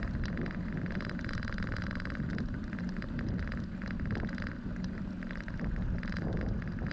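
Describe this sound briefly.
Bicycle rolling along a paved trail: a steady low rumble of tyres and wind on the microphone, with frequent clicks and knocks from the bike.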